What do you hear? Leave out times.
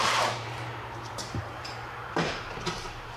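Scattered clicks, knocks and footsteps on a concrete shop floor, with three short squeaks standing out.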